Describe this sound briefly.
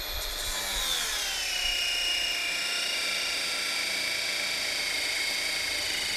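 Milwaukee M18 Fuel brushless cordless angle grinder with a flap disc grinding a metal bar under a weighted load, throwing sparks.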